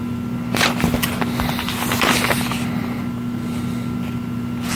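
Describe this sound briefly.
Comic-book pages being turned by hand.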